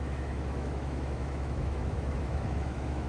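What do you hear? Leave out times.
Carrier Comfort (25HCE) 3-ton heat pump outdoor unit running steadily in heat mode, with the LG scroll compressor's low hum under the rush of the outdoor fan.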